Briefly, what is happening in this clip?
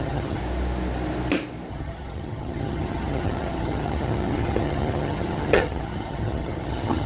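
A steady low machine hum.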